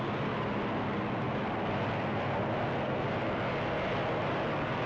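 Steady drone of propeller-driven aircraft engines in flight, heard on an old newsreel soundtrack.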